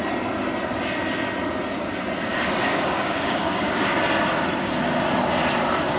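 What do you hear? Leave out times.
Airbus A320 jet airliner on final approach, gear down, its engines running steadily. The sound swells to a peak as it passes close.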